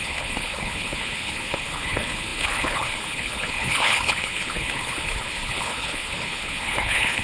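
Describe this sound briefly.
Steady rush of flowing river water, with a few short splashes scattered through it.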